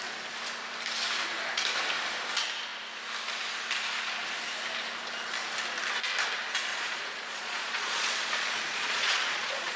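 Ice hockey play: skate blades scraping the ice with sticks and puck clacking in quick, irregular knocks, the sharpest knock near the end, over a steady low hum.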